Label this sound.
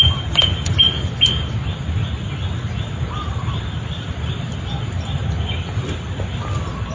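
bird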